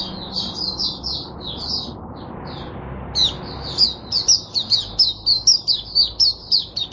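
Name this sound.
white-eye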